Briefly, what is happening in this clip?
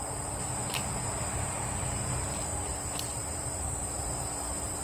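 Steady, high-pitched insect chorus, with a few faint sharp clicks scattered through it.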